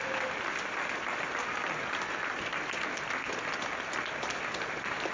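Opera-house audience applauding at a curtain call: a dense, steady patter of clapping with a few sharper, louder claps close by.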